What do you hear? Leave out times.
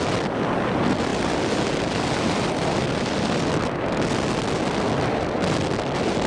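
Steady rush of freefall wind buffeting the microphone during a tandem skydive, with no break or change throughout.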